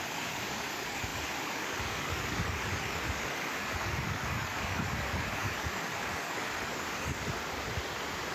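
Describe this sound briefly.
Water overflowing a reservoir dam's spillway gates and sheeting down the concrete face: a loud, steady rush.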